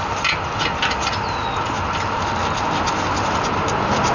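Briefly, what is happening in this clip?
Light metallic clicks and taps from the steel rear differential cover being handled.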